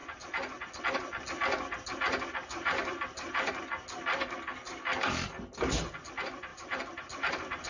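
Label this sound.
hit-and-miss engine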